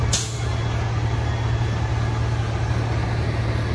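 Steady low drone of a fire engine's engine running at the scene, with one brief hiss about a third of a second in.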